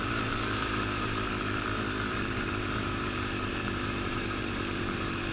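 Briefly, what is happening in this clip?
Sport quad (ATV) engine accelerating.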